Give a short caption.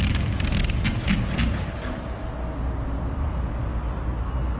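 Fireworks display: a continuous barrage of aerial shell bursts and crackling stars, sharp reports following one another throughout over a deep rumble.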